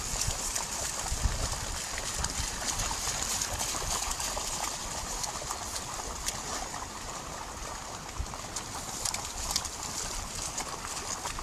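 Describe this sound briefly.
Outdoor ambience of a flooded grassland pan.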